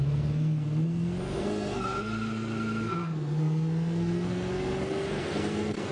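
Ford 6.7 Powerstroke turbo-diesel V8 under full throttle, heard from inside the cab, its pitch climbing and dropping twice as the automatic transmission upshifts about three and six seconds in. It is a rolling-start pull from about 15–20 mph toward 100 mph without brake boosting, with the truck running a 66 mm turbo, a stroker CP4 pump and stock injectors.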